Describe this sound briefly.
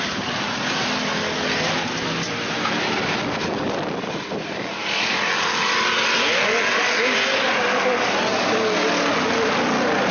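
A pack of IMCA Hobby Stock cars racing on a dirt oval, their engines running hard with pitch rising and falling through the turns.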